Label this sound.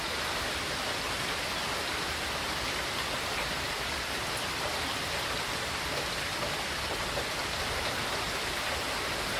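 rain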